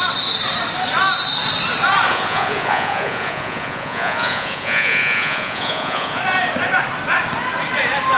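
Indoor basketball game: a ball dribbling on the court under overlapping shouts and chatter from players and spectators, echoing in a large gym. A high, steady squeal runs for about two seconds near the start, and shorter ones come about four and a half seconds in.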